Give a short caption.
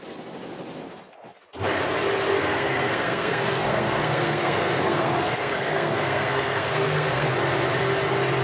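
A cloth rubbing over a steel knife blade in two short spells.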